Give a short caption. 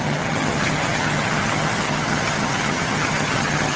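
Steady rush of muddy floodwater flowing across flooded paddy terraces and spilling over the terrace walls, an even noise that does not let up.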